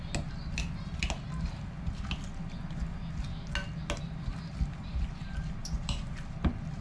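Metal spoon stirring a thick batter of diced vegetables and tempura flour in a glass bowl: wet squishing with irregular clinks of the spoon against the glass, over a steady low hum.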